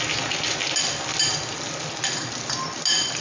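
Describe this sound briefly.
A spoon clinking and scraping in a bowl as the omelette mixture of egg, tomato, onion and chilli is stirred.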